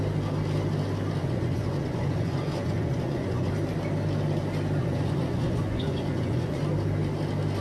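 Steady low electrical hum of running aquarium equipment, with a faint hiss above it.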